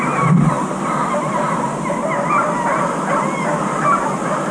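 Distant chorus of many overlapping animal calls, going on without a break, with one low thump about half a second in.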